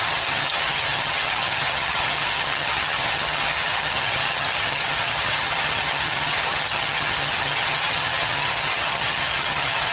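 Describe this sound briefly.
Steady rain falling, an even hiss with scattered sharper drop ticks. A low steady hum runs underneath.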